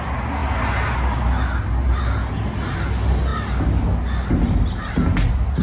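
Crows cawing in a run of short, harsh, repeated calls over a low steady rumble, with a few sharp knocks near the end.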